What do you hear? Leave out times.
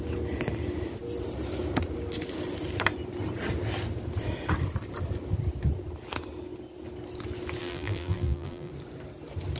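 Hands handling a vinyl sticker and pressing it onto a wooden boat wall: scattered rustles, scrapes and light taps over a steady low hum.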